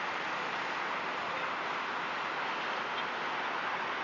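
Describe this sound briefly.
Steady wash of city traffic noise heard from high above the road.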